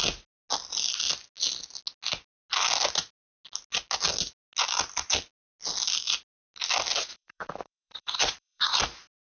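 Velcro (hook-and-loop fastener) being worked: a string of short crackly rips and scratches, about one every half second to a second, with a sharper, louder one about eight and a half seconds in.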